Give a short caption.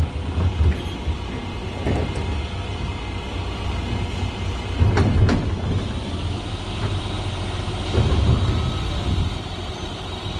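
Bin lorry's diesel engine running with a steady rumble.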